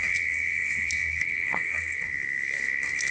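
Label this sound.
insects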